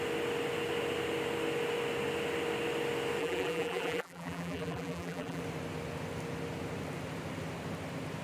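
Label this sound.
machinery hum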